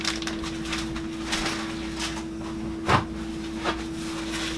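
Aluminium foil crinkling and rustling as it is handled: a run of small, irregular crackles with one louder knock about three seconds in, over a steady low hum.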